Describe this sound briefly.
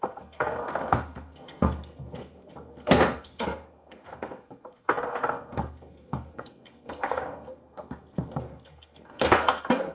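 Foosball table in play: the hard ball clacking off the plastic men and the table.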